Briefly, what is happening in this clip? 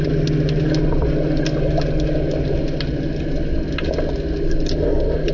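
Underwater ambience picked up by a camera in its housing: a steady low hum, with many scattered sharp clicks and crackles throughout.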